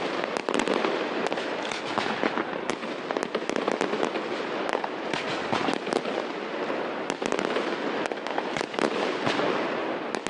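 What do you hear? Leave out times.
Fireworks display: aerial shells bursting in rapid sharp bangs over a continuous dense crackle.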